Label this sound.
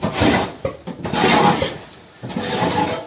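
shovel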